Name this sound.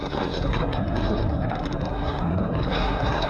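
bicycle ride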